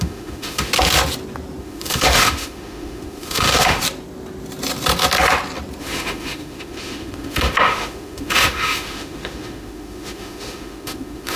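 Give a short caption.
Kitchen knife dicing an onion on a wooden cutting board.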